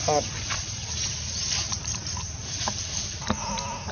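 A few short animal calls, one just after the start and a fainter wavering one near the end, with scattered soft clicks over a steady low outdoor background.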